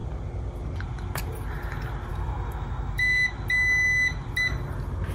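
Fieldpiece SC440 clamp meter's continuity beeper sounding a steady high beep: one short blip near the start, then three more from about three seconds in, the middle one about half a second long. Each beep is the meter signalling a closed circuit between its test leads.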